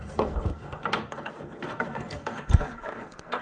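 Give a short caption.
Irregular metal clicks, scrapes and wooden knocks as bolts are fitted into a wooden crib frame and turned with an Allen key.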